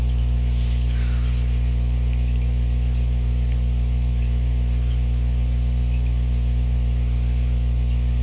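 A steady low hum made of several constant tones, unchanging throughout, with a faint brief rustle about a second in.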